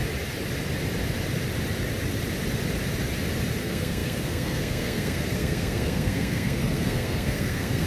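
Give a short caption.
Steady low rumble of wind buffeting the microphone, mixed with the wash of surf breaking on the beach.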